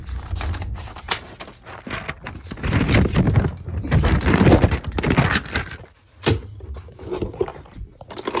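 Footsteps going down into a basement, with irregular knocks, thumps and rustling handling noise on the recording device. The rustling is densest in the middle, with a brief lull and a sharp click a little before the end.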